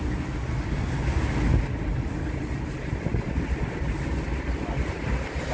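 A motor vehicle travelling, with a steady low rumble and wind noise on the microphone.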